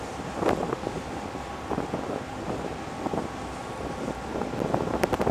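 Wind buffeting the microphone, with stronger gusts about half a second in and near the end, over a steady drone from a Sado Kisen car ferry's engines.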